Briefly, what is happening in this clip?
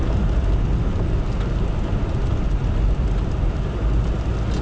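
Steady wind and traffic noise from a snow-covered interstate: a constant rushing hiss over a heavy low rumble.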